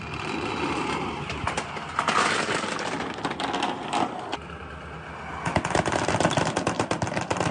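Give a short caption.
Small balls rolling and rattling down a clear plastic marble-run tube. The clatter comes in several long, loud runs with brief lulls between them.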